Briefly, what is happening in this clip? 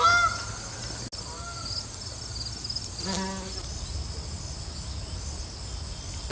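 Geese honking.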